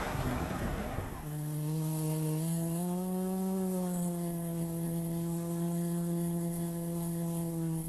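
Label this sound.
quadcopter drone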